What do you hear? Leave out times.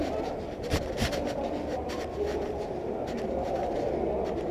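Walking noise picked up by a hip-worn action camera: clothing rubbing against the camera and irregular footstep ticks, over a steady low rumble.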